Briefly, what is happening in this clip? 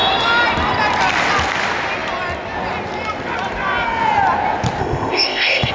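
Volleyball arena crowd noise with scattered shouts.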